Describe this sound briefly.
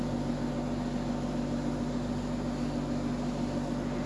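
Steady low electrical hum at a constant pitch with no change and no other events.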